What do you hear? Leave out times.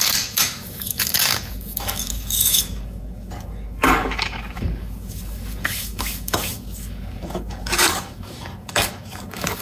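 Seasoning dispensed from a spice container over cut potatoes in a cast iron pot.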